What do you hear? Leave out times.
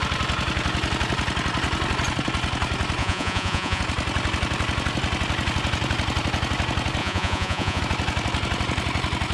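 Yanmar two-wheel hand tractor's single-cylinder diesel engine running steadily under load as it harrows a flooded rice paddy, with a fast, even chugging.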